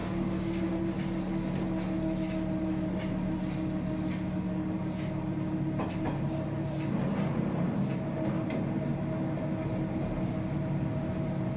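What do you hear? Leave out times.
Renfe series 442 metre-gauge electric train running on the C-9 line: a steady low hum with a whine that drifts slowly up and down in pitch, and frequent sharp clicks from the wheels on the track.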